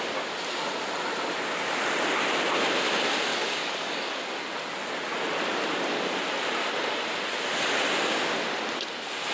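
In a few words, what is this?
sea waves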